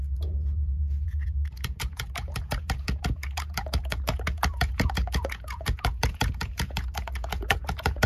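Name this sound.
egg beating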